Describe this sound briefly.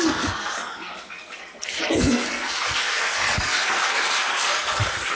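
Audience laughing and clapping in a room.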